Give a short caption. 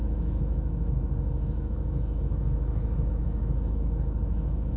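VW Passat CC's 2.0 TDI (CBB) diesel engine idling steadily, heard from inside the cabin, just after being started during a DPF adaptation routine following a replacement filter.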